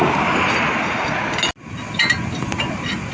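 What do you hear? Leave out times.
Scattered metal clinks and taps from hand tools (wheel-nut socket and bar, jack) being handled during a truck wheel change, over steady outdoor background noise.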